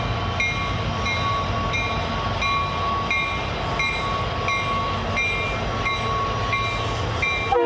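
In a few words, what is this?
freight train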